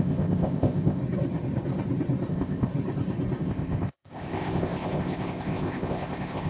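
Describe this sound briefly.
Passenger train running at speed, heard from inside the coach by an open door or window: a steady rumble of wheels on rails mixed with rushing air.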